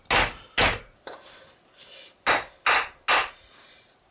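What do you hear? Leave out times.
Hammer blows on a wood block held against a steel ball joint press tool, driving a new lower front ball joint home in a 2008 Dodge Avenger.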